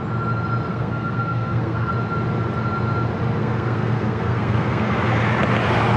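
BNSF diesel freight locomotives approaching, their engines running with a steady low rumble that grows slightly louder near the end as a rushing hiss builds.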